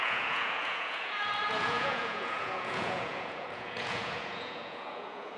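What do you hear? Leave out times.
Players and spectators calling and shouting in an echoing sports hall, with a volleyball being struck and thudding at intervals throughout.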